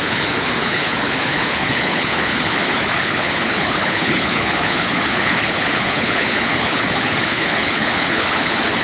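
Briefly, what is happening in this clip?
A mountain river in spate after rain, its muddy white water rushing steadily over rocks.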